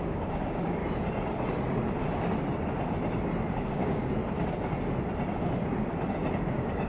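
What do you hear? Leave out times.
JR Freight container train on Koki flat wagons.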